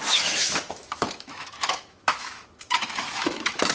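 Cardboard shipping carton and corrugated paper packing being pulled apart by hand: a loud scraping rustle near the start, then short crackling scrapes and several sharp snaps of cardboard.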